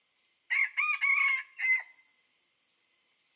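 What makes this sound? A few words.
rooster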